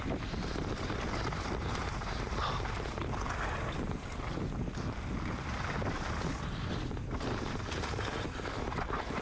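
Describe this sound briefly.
Mountain bike descending a dirt flow trail at speed: wind buffeting the microphone over steady tyre rumble, with many short knocks and rattles from the bike over rough ground.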